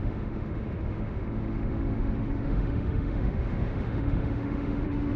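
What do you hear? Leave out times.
Zongshen RX3 motorcycle's 250 cc single-cylinder engine running under steady load at about 70 km/h, with road and wind noise.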